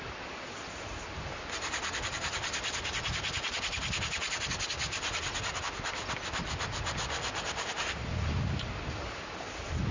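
Wide flat paintbrush scrubbing oil paint onto a canvas in rapid back-and-forth strokes, several a second. The strokes start about a second in and stop about a second and a half before the end.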